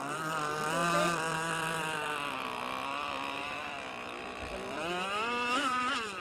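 Radio-controlled racing speedboat's motor running flat out over the water, its pitch wavering, then swooping sharply up and down twice about four and a half to five and a half seconds in.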